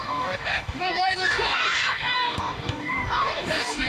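Several children calling and shouting to each other while playing soccer, their voices overlapping, with no clear words.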